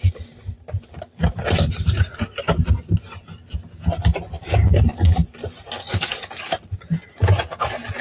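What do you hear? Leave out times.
Trading card box and pack packaging being opened by hand: intermittent scratchy rustling and scraping of wrapper and cardboard, with a few sharp clicks.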